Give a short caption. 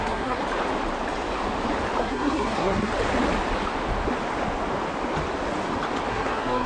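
Shallow river riffles rushing around a drifting kayak, growing gradually louder as the water gets rougher.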